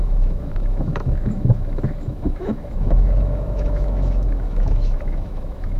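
Steady low rumble of a vehicle on the move, with a few faint clicks and knocks.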